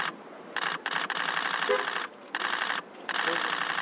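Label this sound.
camera shutter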